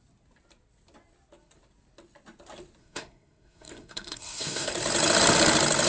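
Butterfly sewing machine driven by an add-on electric motor, started by pressing the motor's speed-control pedal. After a few faint clicks, the motor and machine start up about three and a half seconds in and run fast and steadily, sewing, easing off slightly near the end.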